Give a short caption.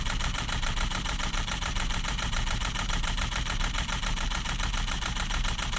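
Nikon D850 DSLR firing a continuous high-speed burst.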